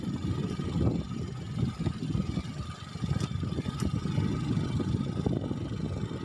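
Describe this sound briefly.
Small motorcycle engine running as the bike rides along a rough dirt trail, with wind rushing over the microphone; the low rumble surges and dips throughout.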